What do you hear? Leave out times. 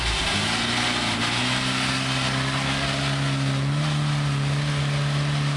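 A small truck's engine revving hard and held at high revs.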